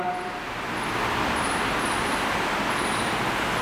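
A steady rushing background noise, with a few faint high squeaks of a marker writing on a whiteboard in the middle.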